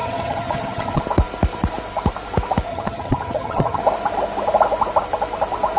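Combination dial of a safe being turned by hand, giving sharp, irregular clicks as it is worked. About three and a half seconds in, a quick run of lighter ticks takes over, over a steady held tone.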